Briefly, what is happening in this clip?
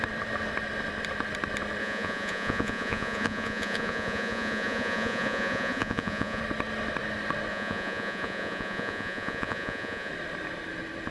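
On-board sound of a Ducati motorcycle riding at speed, with wind and road rush.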